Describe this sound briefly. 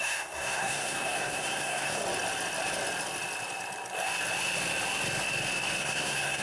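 Straight-stitch sewing machine running as it stitches a seam through blouse fabric.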